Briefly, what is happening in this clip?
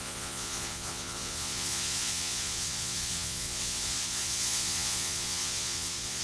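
Onions, garlic and chili spices sizzling in a hot nonstick frying pan as tomato paste is stirred in with a silicone spatula.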